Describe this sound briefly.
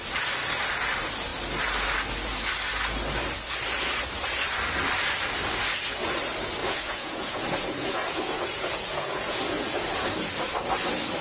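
High-pressure washer jet spraying water against a truck's fuel tank and cab panels: a steady, loud hiss of spray.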